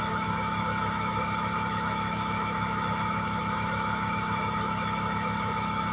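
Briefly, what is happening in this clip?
A small motor whirring steadily, with a constant whine.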